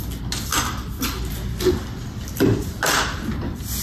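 About five scattered knocks and thumps of objects being handled, the two loudest about two and a half and three seconds in.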